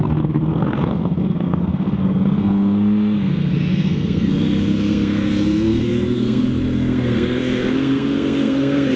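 John Deere Super Stock pulling tractor's engine at full throttle under the load of the pulling sled, its pitch climbing steadily with a short dip partway through. A high whine rises from about two and a half seconds in and then holds.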